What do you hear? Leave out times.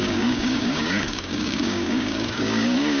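300 cc two-stroke dirt bike engine revving up and down again and again as the throttle is opened and closed.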